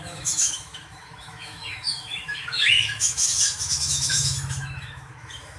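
Parrots squawking in a row of harsh screeches, the loudest and longest about three seconds in.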